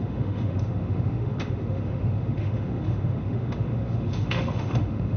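Soft rustles and light clicks from a paper burger clamshell box being handled, a few times, over a steady low background hum.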